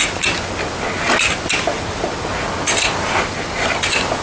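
Flat scraper blade scraping dried filler flush on a varnished wooden dining-chair rail: short, sharp scraping strokes, several in quick pairs, as the filled screw holes are smoothed down.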